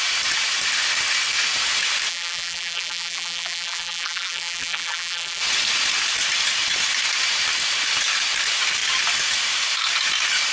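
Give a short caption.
Handling noise from assembling a chandelier: scattered small clicks, taps and rustles as its wires and metal arms are worked by hand, over a steady faint hiss.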